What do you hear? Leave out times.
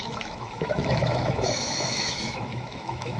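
Scuba diver's regulator breathing.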